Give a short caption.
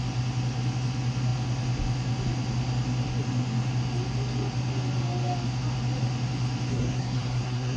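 A steady low hum that does not change, with faint distant voices under it.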